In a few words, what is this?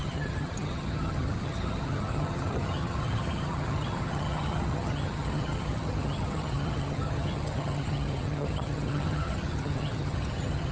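thunder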